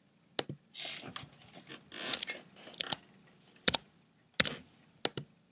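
A scattered series of about eight sharp computer clicks, mouse and key presses, with two brief stretches of rustling about one second and two and a half seconds in.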